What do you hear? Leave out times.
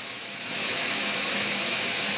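Single-jersey circular knitting machine running steadily: a dense, even mechanical whirr with a faint steady hum.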